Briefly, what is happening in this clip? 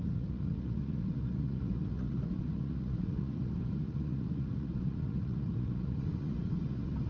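Bacci T4MO CNC wood machining centre running inside its enclosure: a steady high whine over a loud machine hum.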